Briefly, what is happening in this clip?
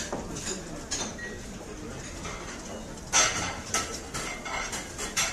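Cutlery and crockery clinking.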